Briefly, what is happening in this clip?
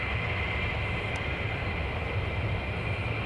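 F-15E Strike Eagle's twin turbofan engines running at taxi power.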